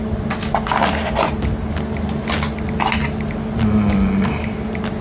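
Cardboard packaging handled by hand: a scattered series of light clicks, taps and rustles as the box is held and a small USB cable is taken out of it.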